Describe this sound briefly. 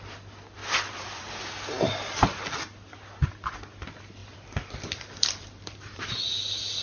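Packaging rustling and crinkling as items are lifted out of a parcel by hand, with scattered small knocks and clicks.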